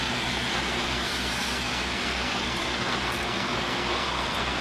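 Heavy trucks' engines running steadily with a low throb about twice a second, under a dense wash of traffic noise.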